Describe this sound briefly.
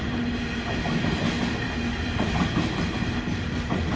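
A coal train's loaded-looking hopper wagons rolling past, a steady heavy rumble with clickety-clack of the wheels over the rail joints.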